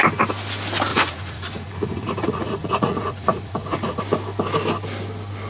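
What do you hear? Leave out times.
Hands handling small turned wooden box parts on a wooden board and squeezing glue from a plastic bottle.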